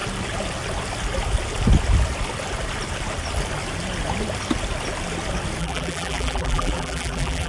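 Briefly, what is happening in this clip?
Shallow creek water trickling over rocks, a steady running rush.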